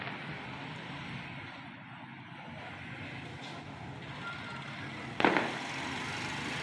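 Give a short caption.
Aerial fireworks bursting.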